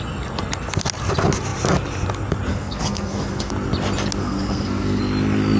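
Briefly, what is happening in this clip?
A motor vehicle's engine passing by.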